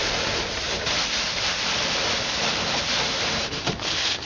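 Dry loose straw rustling as it is stuffed and pressed by hand between two layers of wire mesh, a steady dry rustle with a few sharper crackles near the end.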